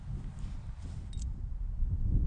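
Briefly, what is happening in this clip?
Wind rumbling on the microphone, growing stronger over the last part.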